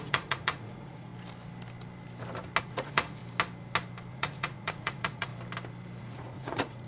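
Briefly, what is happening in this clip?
Quick runs of clicks and taps of a spatula, buns and gloved hands against stainless steel pans, a sheet tray and its wire rack while burger buns are laid out and spread with sauce, over a steady low hum.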